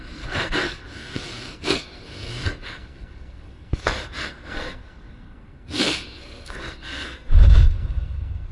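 A man weeping into a close microphone between verses of Quran recitation: sobbing, gasping breaths and sniffs in short bursts with gaps between them. A low thud near the end.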